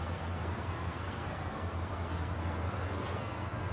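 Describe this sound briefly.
A lashup of six diesel-electric freight locomotives, led by an EMD SD70M-2, rumbling steadily as they roll slowly toward and past the listener.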